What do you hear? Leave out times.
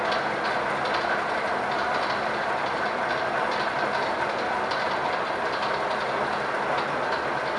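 DoAll 3612-H vertical band saw running steadily.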